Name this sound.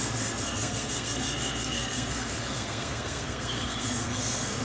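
pencil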